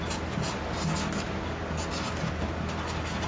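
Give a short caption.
Felt-tip marker rubbing and scratching faintly on paper through a plastic stencil, over a steady faint hum.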